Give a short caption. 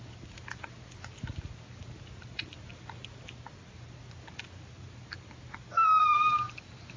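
African grey parrot eating an orange slice: faint, scattered wet clicks of its beak and tongue working the flesh.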